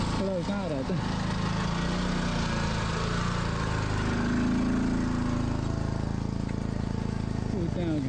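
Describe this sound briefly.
Motorcycle engine running steadily while riding.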